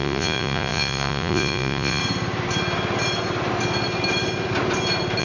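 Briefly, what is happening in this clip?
A slow train of electric locomotives and a freight wagon rolling over a level crossing, with a steady rumble of wheels on the rails and drawn-out wheel squeals at times. The crossing's warning bell rings in a fast, even rhythm throughout.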